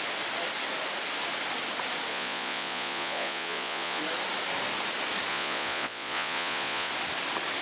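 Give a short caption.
Mountain stream water pouring and splashing over boulders in a small waterfall, close by: a loud, steady hiss.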